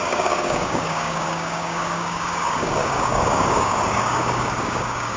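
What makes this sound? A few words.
dirt bike engine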